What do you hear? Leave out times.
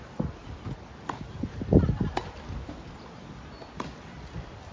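Tennis rally on a grass court.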